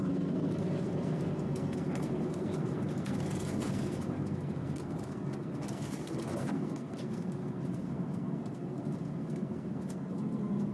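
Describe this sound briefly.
Diesel bus engine heard from inside the bus, running low at a stop.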